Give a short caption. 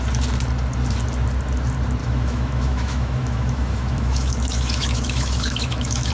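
Large aluminium pot of simmering broth.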